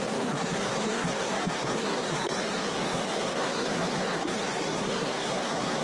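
Steady rushing of a stream's running water, with a few faint clicks.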